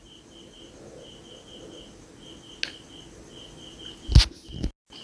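Wooden spatula stirring thick, wet semolina halwa in a nonstick pan, faintly, with a knock about four and a half seconds in and a smaller one just after. A faint high chirping repeats in short, even pulses throughout.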